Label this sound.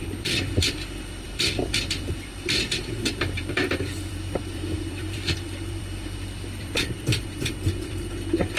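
boat gear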